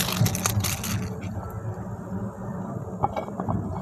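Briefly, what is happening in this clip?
Handling noise while unhooking a snapper on rocks with pliers.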